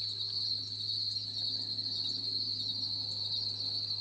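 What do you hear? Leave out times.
Steady chorus of insects, a continuous high-pitched trill.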